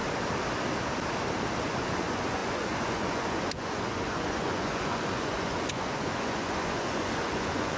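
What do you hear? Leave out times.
River rapids rushing steadily over rocks: a constant, even hiss of white water.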